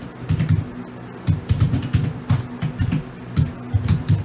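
Typing on a computer keyboard: a quick, irregular run of key clicks as names are typed in.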